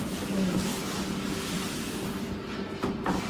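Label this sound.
handling noise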